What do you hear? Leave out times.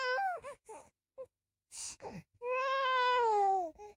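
A baby's voice: two long, high-pitched calls.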